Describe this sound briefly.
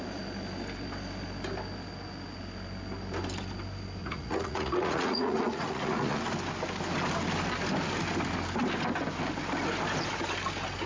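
Doosan DX55W wheeled excavator's diesel engine running steadily.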